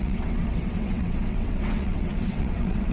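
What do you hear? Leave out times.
Vehicle engines running inside a ferry's enclosed steel car deck as cars and trucks drive off through the bow door: a loud, steady low rumble with a constant hum.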